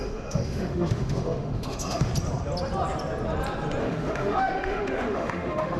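Futsal being played on a sports hall floor: scattered kicks and thuds of the ball and the squeak of players' shoes, echoing in the hall, with spectators talking nearby.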